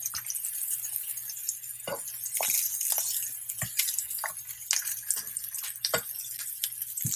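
Pineapple wedges sizzling in hot olive oil in a frying pan, with scattered sharp pops and clicks as metal tongs turn them and lift them out.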